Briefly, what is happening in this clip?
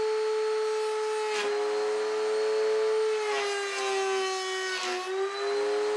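Electric router running at full speed with a steady high whine.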